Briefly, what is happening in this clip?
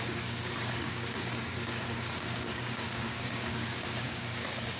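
Baum 714 Ultrafold air-feed paper folder running with its air pump on: a steady machine hum and air hiss, with faint fast ticking as sheets feed through the folding rollers.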